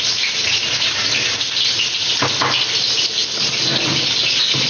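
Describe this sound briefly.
Hot oil sizzling steadily in a pan as tofu pieces fry.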